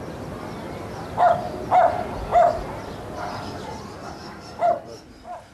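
A dog barking over a steady background hum of the town: three short barks about half a second apart in the middle, then one more near the end.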